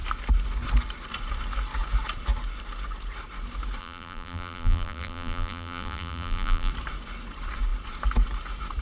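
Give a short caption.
Mountain bike descending a steep rocky trail: wind rumble on the camera microphone, with tyres crunching over loose rock and the bike and mount rattling and jolting.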